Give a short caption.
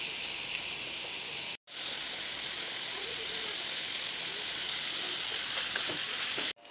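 Chicken pieces sizzling in a hot metal pan as a metal ladle stirs them, with sharp scraping clinks of the ladle against the pan.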